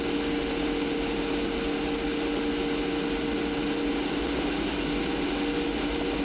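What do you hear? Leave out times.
Steady cabin drone of a Boeing 737's CFM56 turbofan engines heard from a window seat over the wing, with two steady engine hums under a hiss of airflow, the engines holding an even thrust on approach.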